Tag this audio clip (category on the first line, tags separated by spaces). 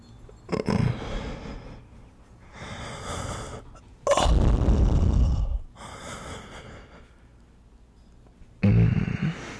Sound effects > Human sounds and actions
erotic hot male moan Nsfw